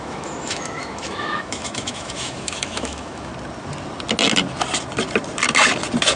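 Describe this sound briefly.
Plastic brake fluid reservoir cap being unscrewed by hand: a run of short, sharp plastic clicks and scrapes as it turns.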